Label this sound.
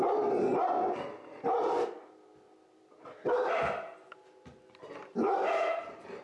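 dog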